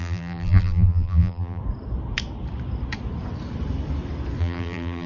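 Engine coolant from a school bus heater draining out of a rubber hose into a plastic-lined bucket, over a low rumble, with a few sharp clicks as the hose is handled.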